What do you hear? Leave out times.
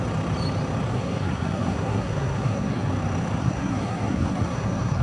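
JCB backhoe loader's diesel engine running steadily as the machine drives and works over loose soil.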